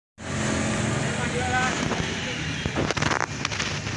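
Steady outdoor background of motor traffic, a continuous low rumble, with a brief voice heard about three seconds in.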